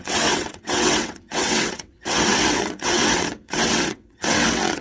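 Milwaukee cordless ratchet run in short trigger bursts, roughly two a second, driving the shock absorber's upper mounting nut down. The nut is being snugged bit by bit until the rubber bushings just pinch, not overtightened.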